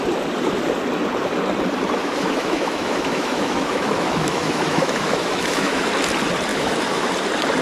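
Small mountain creek running over rocks and shallow riffles, a steady rush of water.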